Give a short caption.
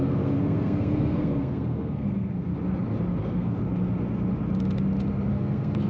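Hino RG197K bus heard from inside the passenger cabin while driving: its engine runs steadily under road noise.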